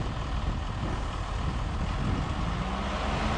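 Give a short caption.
A heavy diesel engine running under load.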